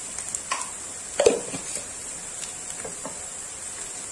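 A plastic cooking spatula clicks lightly against a non-stick frying pan of frying onions, with one louder knock about one and a half seconds in, over a faint steady high hiss.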